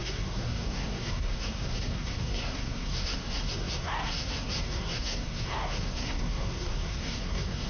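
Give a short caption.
Graphite pencil scratching on sketchbook paper in many short, quick strokes, faint, over a steady low hum.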